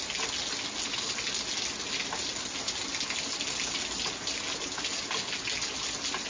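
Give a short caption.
Steady rain falling at night, an even hiss with many sharp individual drop hits.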